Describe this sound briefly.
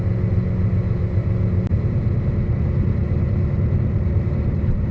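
Tractor engine running steadily, with a low drone.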